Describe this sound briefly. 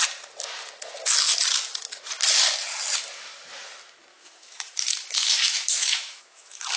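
Paper backing being peeled and torn off adhesive bandages, heard as several short crinkling rips with pauses between them.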